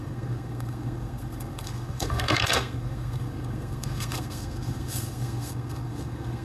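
Hands handling stickers and paper on a journal page: a short, loud crinkling rustle about two seconds in, then a few faint taps and rubs over a low steady hum.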